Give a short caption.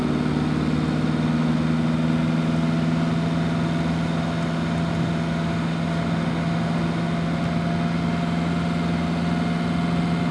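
Car engine and road noise heard from inside the car while driving.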